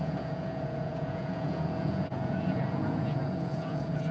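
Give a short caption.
Engine and road noise heard from inside a moving passenger bus: a steady low drone with a constant high whine.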